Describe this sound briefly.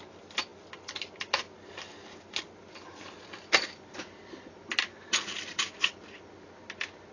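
Small metal pop rivets being handled and dropped onto a desk from their plastic bag: a scattered series of sharp little clicks and light metallic ticks.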